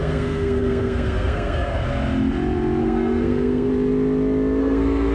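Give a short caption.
Yamaha motorcycle engine running hard at track speed. Its pitch climbs under acceleration and drops sharply several times before climbing again, over a steady low wind rumble on the bike-mounted camera's microphone.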